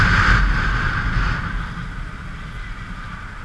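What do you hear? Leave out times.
Motorcycle riding along, with wind rushing over the microphone and the engine running beneath it.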